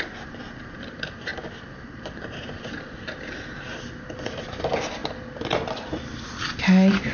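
Small fussy-cutting scissors snipping through heavy paper: a few short, sharp snips spaced a second or more apart.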